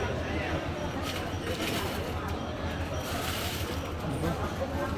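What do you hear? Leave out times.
Indistinct background voices of a busy market hall over a steady low hum.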